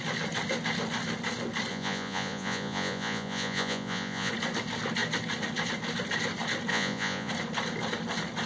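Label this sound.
liquid sloshing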